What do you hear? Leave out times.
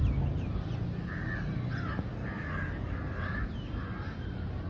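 Low, steady rumble of a formation of helicopters flying past at a distance.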